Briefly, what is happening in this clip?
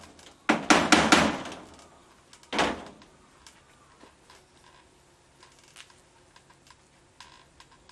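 Rapid knocking and rattling on a corrugated plastic roof panel being worked by hand.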